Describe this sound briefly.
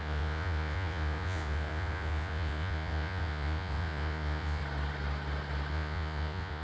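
Small tractor engine running with a steady pulsing beat, its note shifting as it works down a steep track.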